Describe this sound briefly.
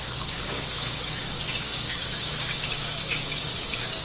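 Tap water running from a sink's flexible hose spout over a whole red sea bream, with steady light splashing and scattered drips onto the cutting board.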